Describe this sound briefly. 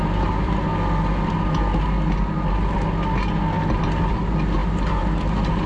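Kubota L2501 tractor's three-cylinder diesel engine running steadily under load, pulling a Landpride disc harrow whose steel discs cut and scrape through dry, grassy ground.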